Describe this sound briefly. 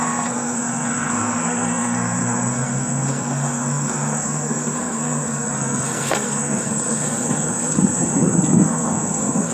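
Steady high-pitched insect chorus in a grassy field.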